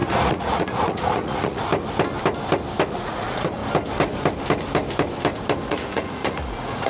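Claw hammer nailing a cut concrete roof tile in place through a hole drilled in it: quick, even hammer taps, about three or four a second, stopping shortly before the end.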